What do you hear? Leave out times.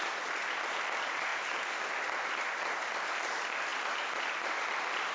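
Concert audience applauding, steady and sustained.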